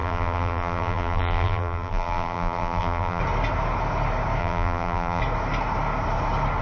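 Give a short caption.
Oliver 1650 tractor's six-cylinder diesel engine running steadily just after a cold start.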